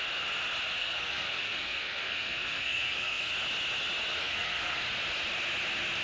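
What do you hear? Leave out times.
A steady, high-pitched outdoor chorus of calling animals, unbroken throughout, over a constant hiss.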